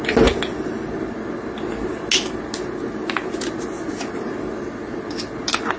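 Sharp handling clicks of a cordless drill's chuck with its metal bits and socket being fitted and taken out. One loud click comes about half a second in, another about two seconds later, and a few lighter ticks follow.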